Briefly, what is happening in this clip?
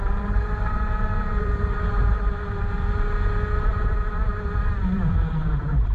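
Engine running on test.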